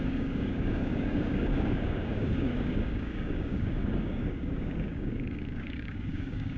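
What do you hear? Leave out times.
Kawasaki KLE 500's parallel-twin engine running under way as the dual-sport motorcycle rides a loose, rocky gravel track, with wind noise on the microphone.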